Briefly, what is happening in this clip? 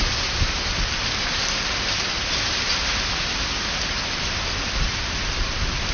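Steady outdoor noise: an even hiss over a low rumble.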